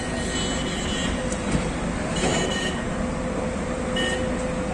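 Diesel engines of a Hyundai tracked excavator and a tipper truck running steadily, an even machine noise with a constant hum.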